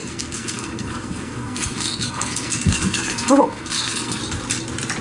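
A jingling puppy toy rattling and clicking faintly as French Bulldog puppies tug and chew on it, with a soft thump about three seconds in.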